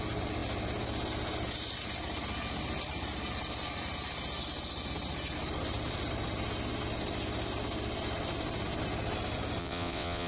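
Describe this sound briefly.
Homemade engine-driven circular saw bench running steadily while its blade rips mahogany boards.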